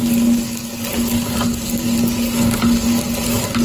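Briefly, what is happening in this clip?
Metal meat grinder crushing a crunchy candy bar: irregular crackling and crunching over a steady low hum.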